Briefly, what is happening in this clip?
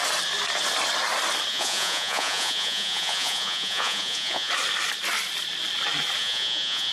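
A steady, high-pitched drone of insects.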